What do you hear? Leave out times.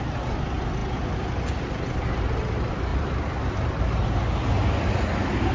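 Steady city street noise of road traffic, cars passing.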